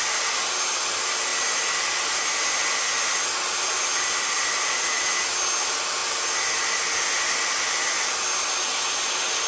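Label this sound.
miter saw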